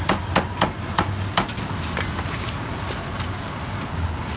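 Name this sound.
cleaver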